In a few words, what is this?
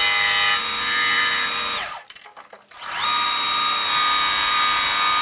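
belt grinder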